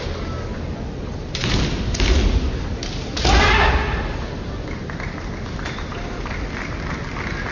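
A kendo exchange: a few sharp knocks about one and a half seconds in, from bamboo shinai striking and feet stamping on the wooden floor, then a loud drawn-out kiai shout just before halfway.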